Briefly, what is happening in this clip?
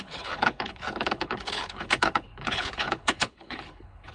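Plastic dash trim panel of a Volvo VNL truck being worked loose and pulled out by hand: a string of sharp plastic clicks and knocks, with scraping rubs in between.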